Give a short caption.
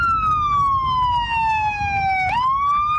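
A siren wailing.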